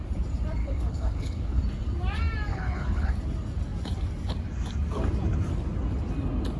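Low steady rumble of an E235-1000 series electric train standing at a station platform. About two seconds in comes a short, high-pitched voice call that rises and falls.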